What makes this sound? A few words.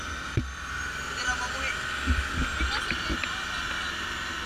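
boat motor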